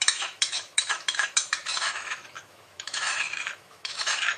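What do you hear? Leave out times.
Crushed garlic being scraped out of a mortar into a steel mesh strainer.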